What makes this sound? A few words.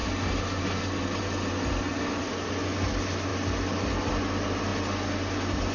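tub grinder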